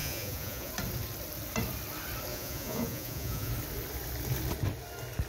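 Date-filled semolina makrout frying in hot oil in a pan, a low steady sizzle, with a few light clicks of a metal spatula against the pan.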